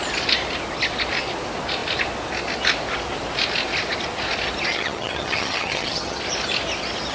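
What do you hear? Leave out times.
Small birds chirping and calling on and off over the open field.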